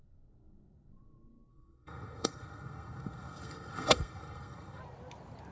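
Golf iron (Callaway Apex MB) striking a ball off a range mat: one sharp, loud crack a little past three and a half seconds in, after a fainter click. Before that there is only quiet, muffled background.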